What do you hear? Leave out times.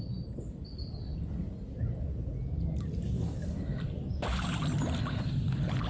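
Outdoor lakeside ambience.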